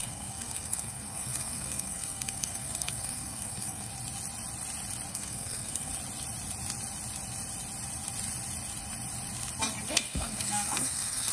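Chopped onions sizzling steadily in hot oil in a stainless steel frying pan. A little before the end, a slotted metal spoon scrapes and knocks against the pan as the onions are stirred.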